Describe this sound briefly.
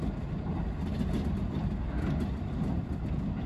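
Kintetsu local electric train running along the line, heard from inside the front car: a steady low rumble of wheels on rail, broken by irregular clicks from the track.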